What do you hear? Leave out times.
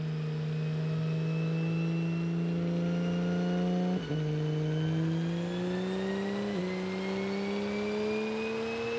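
BMW on a mobile chassis dyno doing a full-throttle pull: the engine revs up through the gears, its pitch falling back at each upshift several times. A thin whine from the tyre and dyno roller rises steadily with wheel speed throughout.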